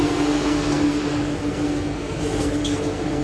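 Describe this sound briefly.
Inside an MTR Q-Train metro car at a station stop.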